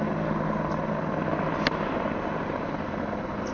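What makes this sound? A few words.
helicopter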